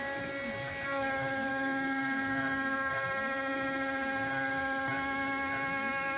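CNC mill spindle running an end mill through aluminium plate, cutting around the wall of a large bore: a steady whine, with a lower tone sweeping up and down over and over as the cutter travels around the circle.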